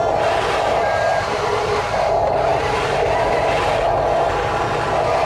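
Small electric motors and plastic gearboxes of radio-controlled toy construction vehicles whirring in short bursts, starting and stopping every second or two as the wheel loader is driven.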